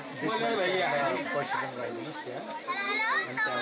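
Chatter of several people talking at once, with higher children's voices joining about three seconds in.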